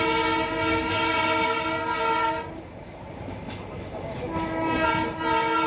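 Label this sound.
train horn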